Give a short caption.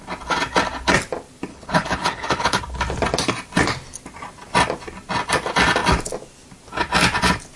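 Victorinox Swiss Champ pocket knife at work: repeated scraping strokes as a narrow blade shaves a pine block.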